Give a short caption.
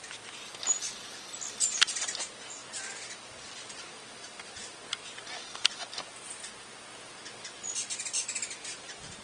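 Hummingbirds chittering and chipping.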